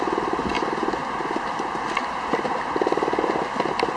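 A ridden horse blowing two fluttering snorts through its nostrils, a second or so each, with soft hoofbeats on arena sand.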